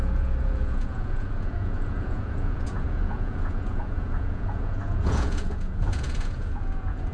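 Scania K320IB bus's five-cylinder diesel engine running steadily, with two short bursts of hiss a little past halfway.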